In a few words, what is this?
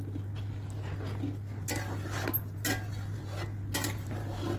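ladle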